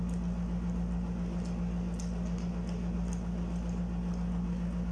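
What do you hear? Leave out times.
A steady machine hum at one unchanging pitch over a low rumble, with a few faint clicks.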